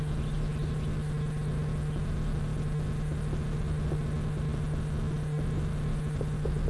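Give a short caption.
Steady electrical mains hum.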